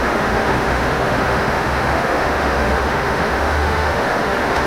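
Small river rushing steadily over rocks below a bridge, an even, unbroken hiss of water. A single short click near the end.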